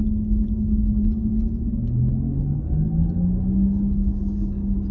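Porsche Taycan GTS heard from inside the cabin on the move: a low road rumble under a steady electric drive hum, whose pitch dips and then steps back up about two and a half seconds in.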